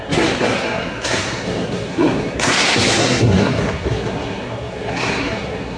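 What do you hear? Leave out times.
A series of irregular thuds and knocks, about six in all, each dying away over a moment.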